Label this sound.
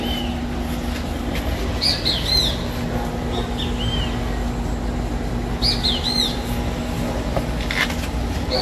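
bird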